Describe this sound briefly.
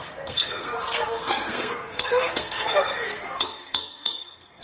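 Noodle soup being slurped from a bowl.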